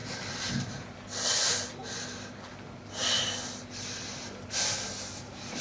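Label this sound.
breathing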